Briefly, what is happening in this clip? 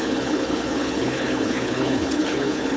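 Extractor fan running steadily with a constant hum.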